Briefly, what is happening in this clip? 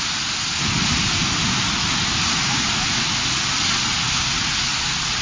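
Surf washing up a beach.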